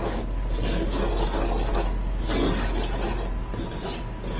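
Wooden spoon stirring a thick cream sauce in a cast iron skillet, swishing and scraping through it in repeated strokes.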